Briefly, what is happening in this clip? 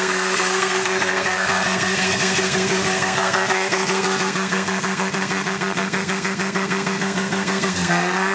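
4x4 SUV engine held at high revs while drifting.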